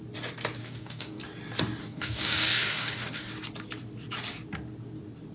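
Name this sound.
card pack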